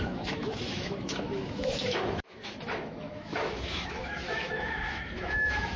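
Birds calling over faint outdoor background noise. The sound breaks off abruptly a little under halfway through, and a thin, high, steady tone is heard near the end.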